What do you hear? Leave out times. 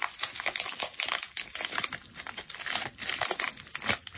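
Bubble wrap being unwrapped by hand: continuous crinkling and tearing of the plastic.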